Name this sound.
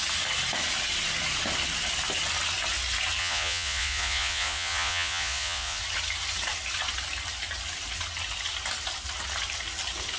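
frying fish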